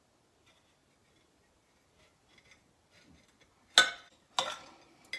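Steel knife tip scraping a split vanilla bean against a glass plate: three short, sharp clinks of metal on glass in the last two seconds, after a few faint scratches.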